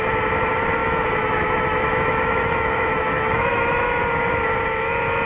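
DJI FPV drone's motors and propellers whirring in flight: a steady hum of several tones that shifts slightly in pitch as the throttle changes.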